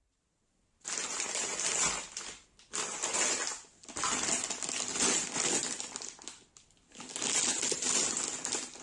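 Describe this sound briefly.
Clear plastic packaging bag crinkling as it is handled, in several bursts with short pauses between them.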